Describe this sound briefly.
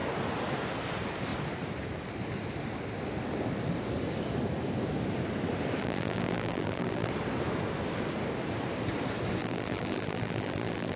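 Sea surf washing and breaking over a rocky shore, a steady rushing noise, with wind on the microphone.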